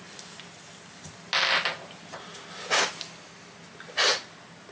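Three short, breathy puffs of air about a second and a half apart, the first the longest, over low background hiss.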